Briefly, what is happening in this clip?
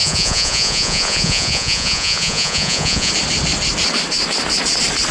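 Chorus of insects singing in the summer heat.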